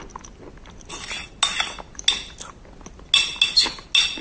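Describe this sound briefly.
Close-up crunching and chewing of a wet chalk paste, with a metal spoon clinking and scraping in a ceramic bowl.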